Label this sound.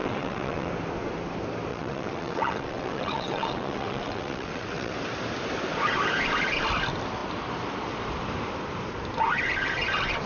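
wind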